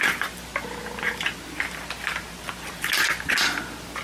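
Lip gloss packaging being handled and opened: cardboard box and plastic wrapping rustling and scraping, with small taps and clicks, in bursts at the start and again around three to three and a half seconds in.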